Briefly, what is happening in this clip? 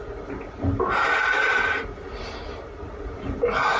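A man breathing hard with exertion while curling an X3 resistance-band bar.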